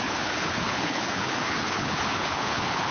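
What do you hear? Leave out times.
Steady rush of fast-flowing river water, growing slightly louder.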